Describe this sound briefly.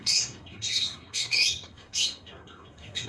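Lovebirds chirping in many short, shrill, irregular bursts.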